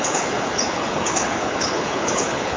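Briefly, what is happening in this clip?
Forest ambience: a steady rushing noise.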